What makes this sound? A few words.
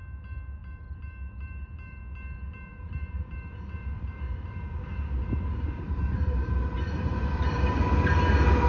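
freight train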